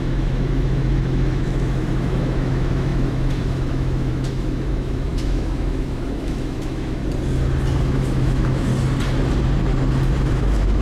Esch-sur-Alzette, main station, Wednesday morning, entrance hall ambience
(Sony PCM D50, Primo EM172)